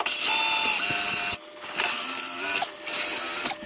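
Cordless drill driving a wire wheel against the steel upper control arm mount, scrubbing off factory undercoating. It runs in about four stretches of a second or so, stopping briefly between each.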